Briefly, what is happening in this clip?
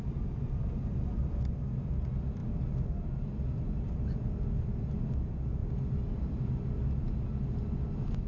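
Cabin noise of an Airbus A330 taxiing: a steady low rumble from the engines at low thrust and the rolling aircraft, with a few faint ticks.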